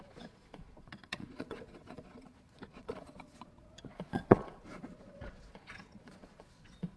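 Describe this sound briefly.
Small irregular clicks and scraping of hands fitting a carbon brush into the brass brush holder of an old electric motor's cast end housing.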